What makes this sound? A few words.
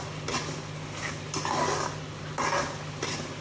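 stirring spatula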